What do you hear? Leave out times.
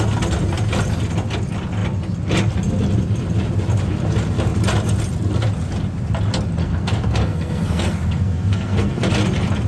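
Excavator's heavy diesel engine running steadily under load, with frequent sharp knocks and clatter over the drone.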